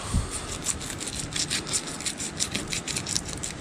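Fillet knife slicing along the backbone of a golden tilefish: a rapid run of small scraping ticks as the blade works through the flesh, with one soft low thump about half a second in.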